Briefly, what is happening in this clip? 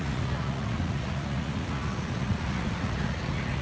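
Steady road traffic noise from a busy street: a continuous low rumble of car engines and tyres.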